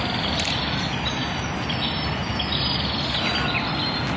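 Outdoor ambience: a steady low background noise with a few faint, short high chirps over it.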